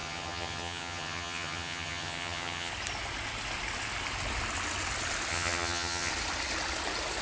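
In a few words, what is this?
stream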